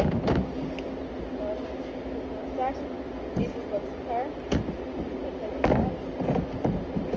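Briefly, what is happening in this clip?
Steady hum of commercial kitchen equipment with a constant low tone, broken by knocks and thumps as a pizza is cut with a rocker blade and handled on a steel counter.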